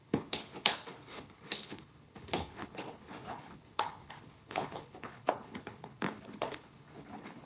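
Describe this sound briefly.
Scissors cutting open the packing tape on a cardboard box, with irregular snips, crackles and tearing of tape and cardboard as the box is handled and opened.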